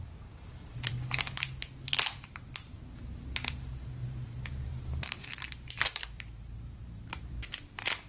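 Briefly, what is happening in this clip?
Clear plastic bags crinkling in short, irregular bursts as bagged foam mini-toast squishies are handled and squeezed.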